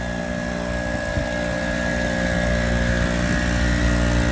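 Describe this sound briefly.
Harbor Freight Storm Cat 63cc two-stroke generator running steadily at constant speed under a load of about 450 watts.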